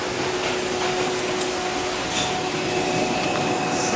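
Bombardier-built R142 subway car in motion, heard from inside: a steady rumble of wheels on rail with a steady electric hum from the propulsion.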